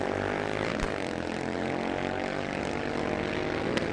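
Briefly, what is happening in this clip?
Two motorcycles launching from the drag-strip start line and accelerating down the quarter mile at full throttle, their engine notes repeatedly climbing in pitch and dropping back at each upshift.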